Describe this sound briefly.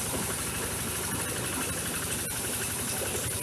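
Corn sheller for unhusked cobs running under load, driven by a single-cylinder diesel engine: a steady engine drone mixed with the noise of cobs and husks being threshed.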